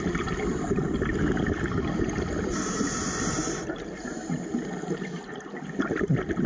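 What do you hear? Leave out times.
Scuba diver breathing through a regulator underwater.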